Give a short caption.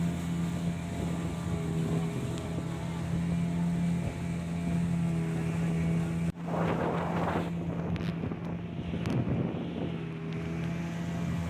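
Motorboat engine running steadily at cruising speed, a constant low hum heard from aboard.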